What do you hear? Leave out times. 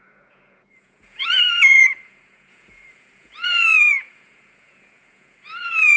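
Cat meowing repeatedly, a dozen or so meows.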